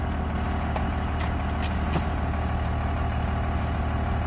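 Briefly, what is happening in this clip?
Vehicle engine idling steadily, with a few faint clicks scattered through.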